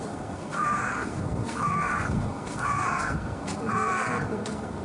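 A crow cawing four times, each caw about half a second long and about a second apart.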